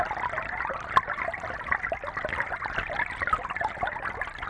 Keifer Creek, Ballwin, Missouri, USA - Keifer Creek Hydrophone
Hydrophone recording in a riffle of Keifer Creek.
Missouri, United States, 13 April 2021